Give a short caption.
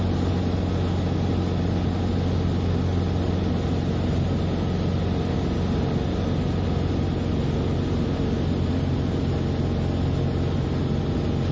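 Sonex light aircraft's engine and propeller droning steadily in level flight, heard from inside the cockpit, with a thin steady high whine above the drone.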